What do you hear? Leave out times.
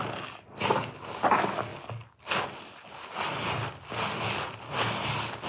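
A lather-soaked sponge being squeezed and kneaded by hand in a basin of thick white soap foam: wet squishing of foam and suds, coming in irregular surges.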